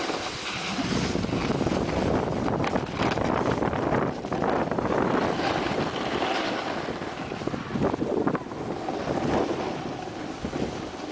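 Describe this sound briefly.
Wind rushing over the microphone, mixed with the hiss and scrape of snow, while moving fast downhill with a snowboarder. The noise is steady, with uneven surges as the pace and the turns change.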